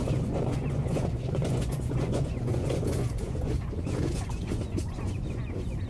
Le soleil se couche derrière la montagne de la Charvaz, au bord du lac du Bourget quelques promeneurs empruntent le chemin au fil e l'eau les pas font crisser les graviers, quelques jeunes grèbes piaillent sur le lac.
France métropolitaine, France